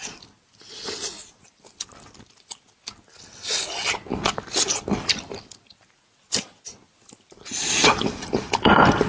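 Close-miked eating: irregular bites and chewing with wet smacks and crunches. The loudest burst of chewing comes about nine seconds in.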